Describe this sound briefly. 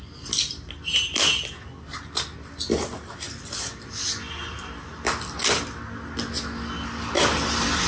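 A cardboard parcel being cut open with a box cutter and handled on a glass counter: scattered sharp clicks and taps.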